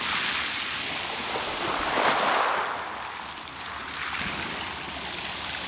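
Small waves breaking and washing up a shingle beach, the surf swelling and easing every two seconds or so.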